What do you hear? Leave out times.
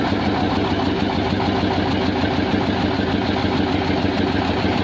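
Engine of a homemade 'grandong' dump truck idling steadily.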